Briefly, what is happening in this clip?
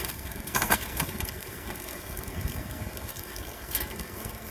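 Riding noise from a camera carried on a moving bicycle: a steady low rumble of wind and tyres on the pavement, with a few sharp knocks.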